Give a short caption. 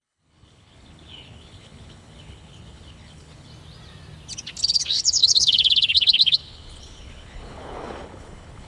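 A fire crackling.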